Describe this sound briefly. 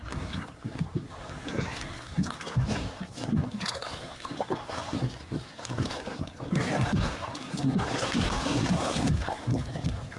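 Lake water lapping and slapping against a floating wooden dock in irregular low knocks.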